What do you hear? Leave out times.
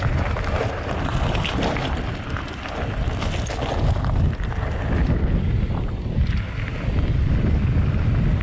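Downhill mountain bike rolling down a dirt jump trail.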